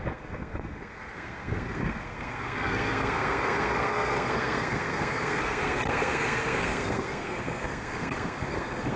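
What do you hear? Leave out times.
Wind rushing over a bicycle-mounted camera's microphone while riding in traffic, mixed with the running engine of a bus ahead and nearby cars. The rush swells and fades a couple of times.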